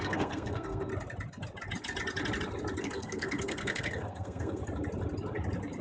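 Massey Ferguson 35 tractor's three-cylinder diesel engine running steadily, with a fast, even beat of firing strokes.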